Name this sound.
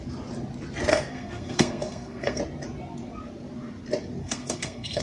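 canary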